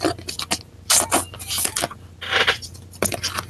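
Trading cards being handled and slid against one another: faint, short, irregular rustles and scrapes of card stock, about a dozen in a few seconds.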